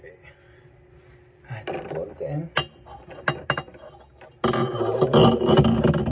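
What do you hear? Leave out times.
Plumbing fittings under a sink being hand-tightened and handled: a run of light metallic clicks and clinks, with a faint steady hum underneath.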